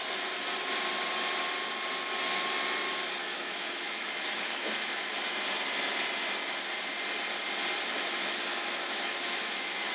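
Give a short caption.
Countertop food processor's motor running steadily, chopping and blending a thick mix of rolled oats, seeds, honey and peanut butter: a continuous whirring whine that swells a little in loudness now and then.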